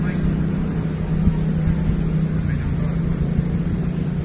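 A steady low hum, engine-like, under a steady high-pitched hiss of outdoor background.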